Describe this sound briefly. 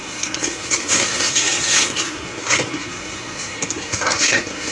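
Cardboard packaging being handled: a shipping carton's flaps opened and the folding fan's boxed package lifted out and set down. The sound is scraping and rustling with a few sharper knocks.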